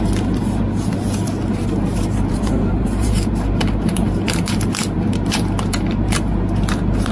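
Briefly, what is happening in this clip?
Photocards being handled and slid into clear plastic sleeves: crinkling plastic and light irregular clicks and rustles of card.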